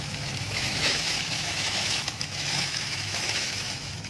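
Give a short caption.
Rustling and crinkling as hands handle a new hiking boot and its paper hang tag, coming in uneven swells with a few faint clicks.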